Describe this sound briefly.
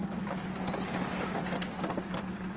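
Jeep engine running with a steady low drone as the vehicle crawls down a rough, rocky off-road trail, with scattered knocks and rattles from the rough ground and the vehicle.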